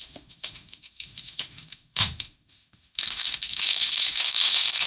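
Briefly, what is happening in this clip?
A trading card pack's wrapper handled and crinkled, with a couple of sharp snaps.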